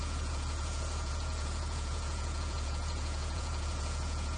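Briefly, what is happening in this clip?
Automatic gantry bus washing machine running its rotating brushes along a coach.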